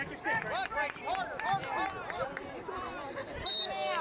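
Many overlapping voices of players and sideline spectators calling out during a youth lacrosse game, with a short high steady whistle tone just before the end.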